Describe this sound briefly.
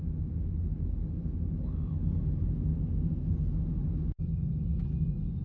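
Steady low road and engine rumble inside a car's cabin as it drives along a highway.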